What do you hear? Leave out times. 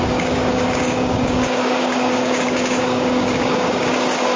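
A 2008 Mack CHU613 water truck's pump runs with a steady hum while water hisses out of the hose-reel nozzle in a continuous jet.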